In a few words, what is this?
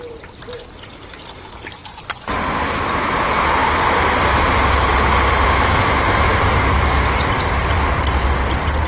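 rushing noise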